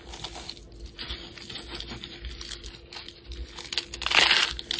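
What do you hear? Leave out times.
Dry shaved soap flakes crunching and crackling as hands squeeze and crumble them: a dense run of small crisp crackles with a few louder crunches.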